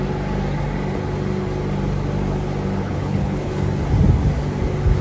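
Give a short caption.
Steady electric hum of a Bangkok Airport Rail Link train standing at the platform with its doors open: a low drone with several held tones.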